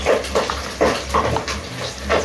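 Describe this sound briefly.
Fork stirring through runny batter in a bowl and turning chunks of fish meat in it: a continuous run of quick, wet clicks and slaps.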